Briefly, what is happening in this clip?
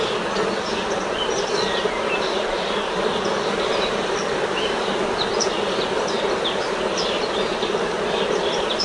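Honeybee colony in an opened hive buzzing as a steady hum, with single bees zipping past close by again and again.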